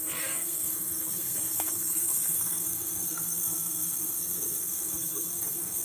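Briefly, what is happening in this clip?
A thin stream of water running steadily from a bathroom mixer tap into a ceramic sink basin.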